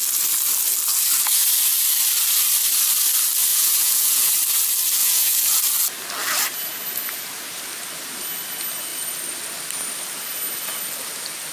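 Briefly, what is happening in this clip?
Mackerel fillet frying in hot oil in a cast-iron skillet over a campfire.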